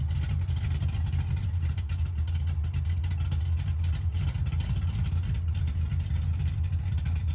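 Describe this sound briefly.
Car engine running with a deep, steady exhaust rumble.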